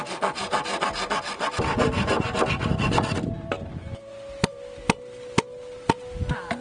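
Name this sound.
hand saw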